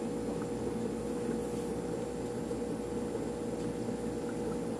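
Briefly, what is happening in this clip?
Aquarium filter running: a steady hum with water moving.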